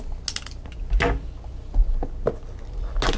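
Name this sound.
shrink wrap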